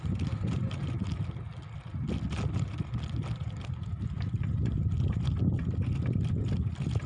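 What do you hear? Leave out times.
Wind buffeting the microphone of a camera on a moving bicycle, with tyre and road noise.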